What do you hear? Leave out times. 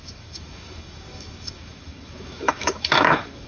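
Hand handling of the small plastic and metal parts of an angle grinder's switch assembly during teardown: light scattered clicks.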